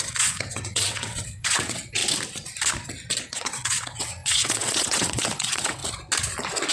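Footsteps crunching and scuffing on gritty concrete paving while walking, irregular crunchy scrapes about twice a second.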